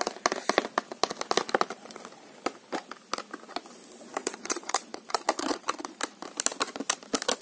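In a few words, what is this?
plastic packaging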